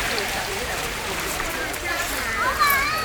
Sound of the waves, At the beach, Tourist
Zoom H6 MS+ Rode NT4
Suao Township, Yilan County, Taiwan